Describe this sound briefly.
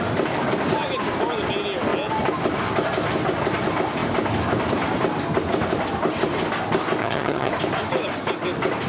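Spinning wild-mouse roller-coaster car rolling along its steel track toward the chain lift, giving a steady loud rattle and clack of wheels on rail.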